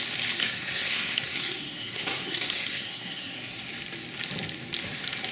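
Plastic wrapping crinkling and rustling as a plastic-wrapped banding machine is handled and lifted out of its cardboard box, with a few light knocks.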